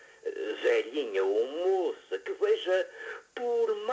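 A man's voice reciting a poem in Portuguese, declaimed with drawn-out syllables whose pitch swoops up and down.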